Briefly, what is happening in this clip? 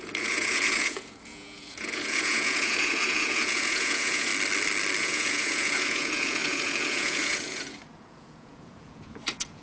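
Singer 201K electric sewing machine running under its motor.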